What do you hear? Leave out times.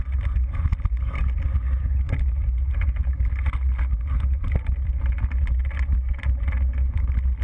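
Wind buffeting a GoPro HD camera's microphone on a moving mountain bike, a loud steady rumble with rattling from the bike over rough trail.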